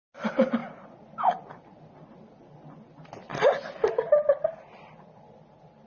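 A person laughing: a couple of short bursts, then a quick run of chuckles about three and a half seconds in.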